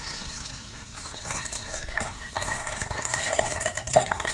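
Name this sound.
pouring juice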